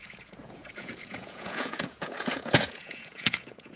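Handling noise of fishing tackle in a drift boat while a small rainbow trout hooked on a spoon is played in on a spinning rod: several irregular sharp knocks and clicks over a light rustling, the loudest about three quarters of the way in.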